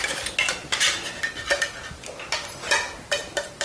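Knife scraping and tapping inside an open tuna can: a run of irregular short metallic clicks and scrapes.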